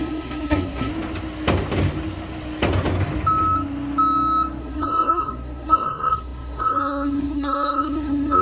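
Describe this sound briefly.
John Deere 325G compact track loader's diesel engine running steadily.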